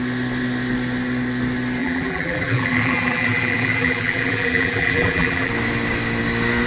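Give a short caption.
Vintage OMC outboard motor accelerating.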